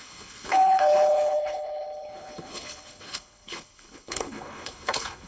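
Two-note doorbell chime, a higher tone then a lower one, ringing out and fading over about three seconds. Near the end come a few sharp clicks and knocks as the front door's latch is worked and the door is pulled open.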